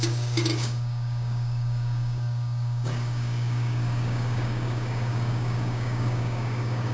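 Walk-in cooler's hermetic refrigeration compressor energized and humming loudly and steadily without starting: a locked or failed compressor, which the technician judges bad after brownout damage.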